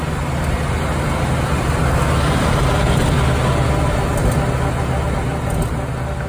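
Cabin noise inside a 1960s VW Beetle on the move: the air-cooled flat-four engine drones low under a steady rush of road and wind noise, swelling slightly in the middle.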